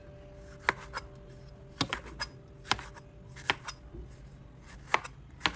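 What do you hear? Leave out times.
Chef's knife slicing a yellow bell pepper into strips on a plastic cutting board.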